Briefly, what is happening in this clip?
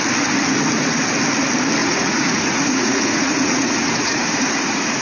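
Artificial rain from special-effects rain towers falling on a wet street: a steady hiss of water on the pavement, with a steady low hum underneath.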